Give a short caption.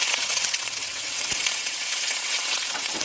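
Sliced bell peppers and onions sizzling in hot oil in a stainless steel pot: a steady frying hiss, with a few sharp clicks.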